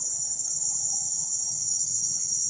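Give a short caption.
Steady, unbroken high-pitched drone of a forest insect chorus (crickets or cicadas).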